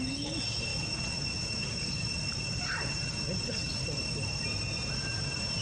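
Insects droning outdoors, a steady high-pitched whine held at two pitches throughout, over a low background rumble, with a few faint scattered chirps and calls.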